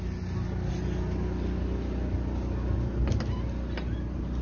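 Portable generator running with a steady hum. Two sharp clicks, a little over two and a half seconds in and near the end, as the trailer's door is handled and opened.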